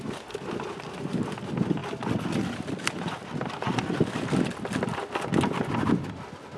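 Kitchen scraps poured from a plastic bucket into a tire planter, landing in an irregular run of soft thuds and rustling, with a few sharper knocks.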